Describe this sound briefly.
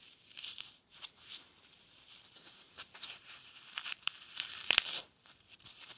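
Dry floral foam being crushed and crumbled between fingers: irregular crisp crunching and crackling, with a few sharp snaps and several louder spells of crunching.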